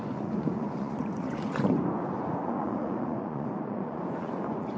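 Steady wind noise rushing over the camera's microphone, with a brief louder swell about one and a half seconds in.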